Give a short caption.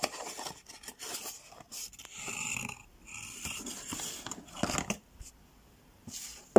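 Cardboard perfume box and its inner packaging being handled and opened: scattered scrapes and taps.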